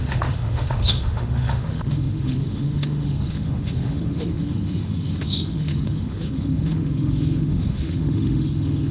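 Small knife clicks as mushrooms are sliced by hand over a steel bowl, with pieces dropping in. Short high bird chirps come twice, about a second in and near the middle, over a steady low hum.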